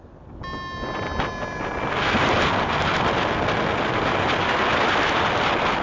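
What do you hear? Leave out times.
Wind rushing over the microphone of a paraglider pilot's harness-mounted camera in flight.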